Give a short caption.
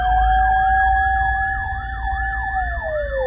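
Several emergency sirens wailing at once, heard from inside a moving fire truck's cab.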